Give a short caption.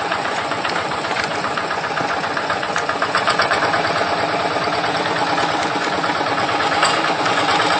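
Single-cylinder horizontal diesel engine of a two-wheel hand tractor idling steadily, with an even, rapid knocking beat.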